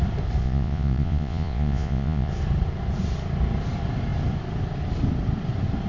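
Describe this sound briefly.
A small motor vehicle's engine runs steadily while riding along a road. Wind rumbles heavily on the microphone throughout.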